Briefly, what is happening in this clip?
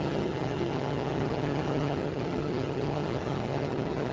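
A pack of crate-engine dirt late model race cars running on a dirt oval, their engines rising and falling in pitch as they accelerate out of the turns.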